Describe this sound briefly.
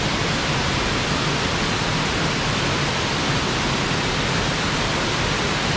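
Waterfall and cascading mountain-stream water making a steady, loud rushing noise.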